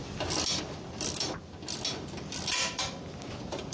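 Socket ratchet wrench clicking in short, uneven runs as it is worked back and forth to loosen a bolt on a tractor body.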